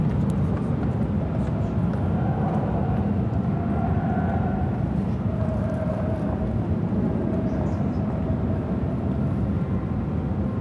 Porto, Calcada Serra - stray cat
city ambience on one of the streets of south Porto. cheering cry of visiting soccer fans reverberate among the houses. tram rattles on a bridge above. a cat comes along, demands to be pet.